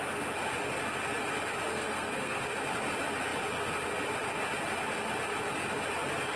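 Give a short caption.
Steady, loud machinery noise of a reverse osmosis water treatment plant running: pumps and motors going without a break, with a constant high whine on top.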